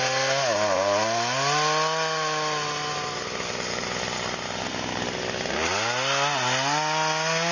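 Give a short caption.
Two-stroke gas chainsaw cutting a felled tree trunk into rounds.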